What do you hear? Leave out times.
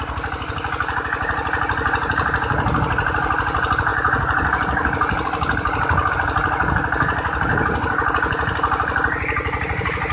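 Two-wheel hand tractor's single-cylinder diesel engine running steadily under load while ploughing a flooded rice paddy.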